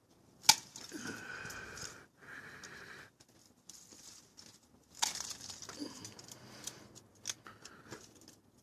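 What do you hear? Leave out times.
Hand pruning shears snipping thorns and twigs off a citrus tree.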